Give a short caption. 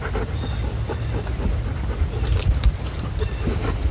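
A dog panting steadily, over a low rumble on the microphone.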